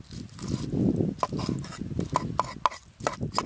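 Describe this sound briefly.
Large knife scraping scales off a whole fish on a wooden chopping board.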